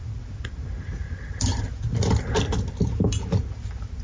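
Metal costume-jewelry brooches clicking and clinking faintly against each other as they are handled in a pile, a run of light clicks starting about one and a half seconds in.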